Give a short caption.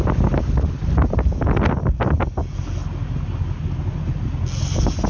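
Wind buffeting the microphone on an open boat.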